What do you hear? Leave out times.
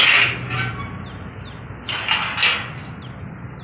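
Birds chirping over an outdoor farmyard background.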